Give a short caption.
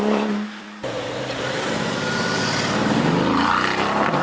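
Sports car engines accelerating hard through the gears in several separate runs, each rising in pitch and dropping at the upshifts. A steady idle comes first.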